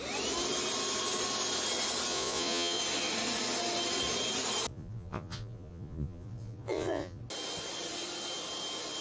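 Cordless handheld vacuum cleaner switched on, its motor spinning up to a steady whine while it is run over the floor of a guinea pig cage, then switched off about halfway through. A fainter steady running noise comes back for the last couple of seconds.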